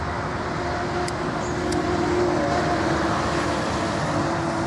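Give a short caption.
Road traffic over a steady rushing background, with vehicles passing.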